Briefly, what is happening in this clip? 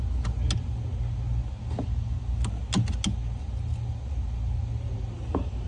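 Sharp, irregular clicks and taps of a test light's metal probe and plastic handle touching fuse terminals and a power strip in a car's fuse box, over a steady low hum.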